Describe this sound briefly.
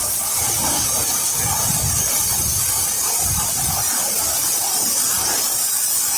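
Waterfall plunging into a rock pool.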